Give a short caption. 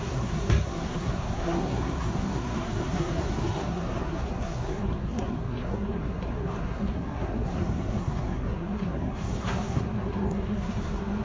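Volvo bus under way.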